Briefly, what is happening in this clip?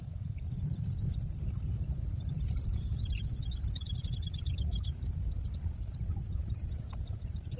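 Open-air farm ambience: a steady low wind rumble on the microphone under a constant high-pitched whine.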